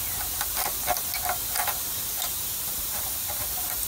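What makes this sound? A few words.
screwdriver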